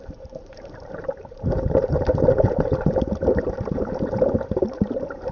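Water sloshing and gurgling, getting louder about one and a half seconds in.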